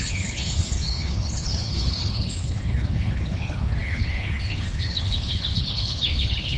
Nijlen, Nijlen, België - early morning